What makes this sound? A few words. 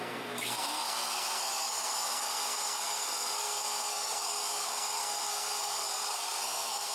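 router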